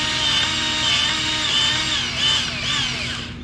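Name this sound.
grease gun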